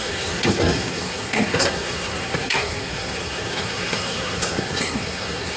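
A few sharp metallic clinks and knocks from hand tools worked against the wrecked truck's metal body, the loudest about half a second in, the rest fainter, over a steady engine hum.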